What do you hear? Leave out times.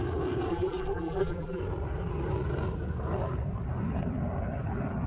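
Jet noise from a single-engine F-16 fighter flying a distant display pass: a loud, steady rumble.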